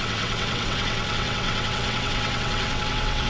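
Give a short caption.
Starter cranking a 2002 Toyota RAV4's used replacement engine on its first start.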